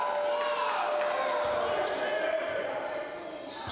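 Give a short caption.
A basketball bouncing on a hardwood gym floor during play, with players' and spectators' voices ringing through a large hall.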